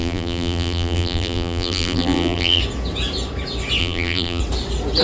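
Many caged birds chirping at once, a dense mix of short high chirps and tweets.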